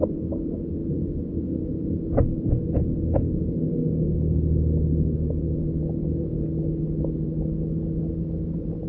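Muffled underwater ambience picked up by a submerged camera: a steady low hum with a faint held tone. A few scattered clicks come early, and a quick run of four sharper clicks about two and a half to three and a half seconds in.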